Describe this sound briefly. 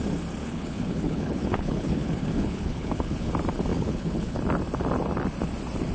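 Wind buffeting the microphone over the low rumble of a slowly moving vehicle, with irregular gusty flutters throughout.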